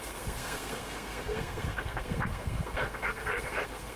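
Large dog panting, a run of short, uneven breaths through the second half.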